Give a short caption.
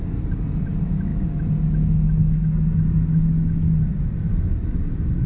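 Inside the cabin of a 2023 Toyota Avanza 1.3 CVT cruising on the highway.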